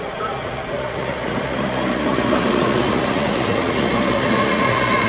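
TransPennine Express Hitachi Class 802 train running past the platform, growing louder about one and a half seconds in as the leading cars draw level, then a steady rumble of wheels on rail with a faint high whine that strengthens near the end.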